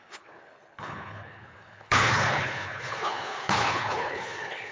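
A netball thudding three times in a large sports hall, about one, two and near four seconds in, the middle thud the loudest, each one ringing on in the hall's echo.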